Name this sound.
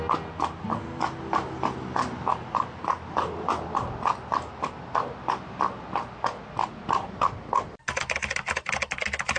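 horse hooves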